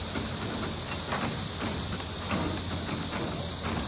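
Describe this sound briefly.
Steady rushing of a fast, swollen river in flood, with a strong even high hiss over a low rumble.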